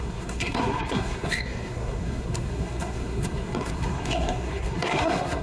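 Tennis ball struck by racquets on a hard court, a string of sharp hits spaced irregularly about a second apart, with brief shoe squeaks. A player's grunt comes with the serve at the start and again with a hit near the end.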